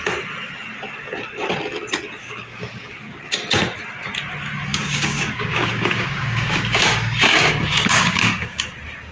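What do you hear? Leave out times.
Unboxing handling noise: scissors cutting a cardboard box, cardboard and plastic packaging rustling, and scattered clicks and knocks as the plastic toy blaster and its bag of foam darts are taken out and set down.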